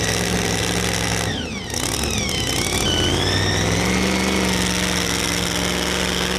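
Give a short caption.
Super modified pulling truck's supercharged engine at full throttle under load.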